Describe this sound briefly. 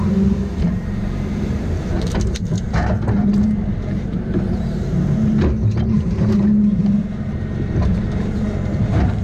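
Valmet 840 forwarder's diesel engine running steadily while the crane works, with the hydraulics whining in short rising and falling tones as the boom and grapple move. Several sharp knocks as logs land in the load bunk.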